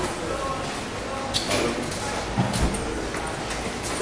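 Gym ambience: indistinct background voices with two dull thuds a little past halfway.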